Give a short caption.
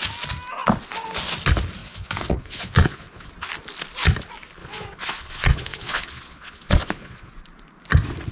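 Hand mattock striking into packed, stony earth while digging out a bank.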